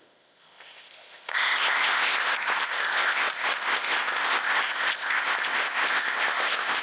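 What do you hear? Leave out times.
Concert audience applauding.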